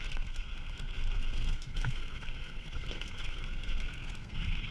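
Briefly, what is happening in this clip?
Raw onboard sound of a mountain bike descending a rocky, stony trail: wind buffeting the camera microphone with a heavy rumble, tyres hissing and crunching over gravel, and frequent sharp knocks and rattles from the bike over bumps.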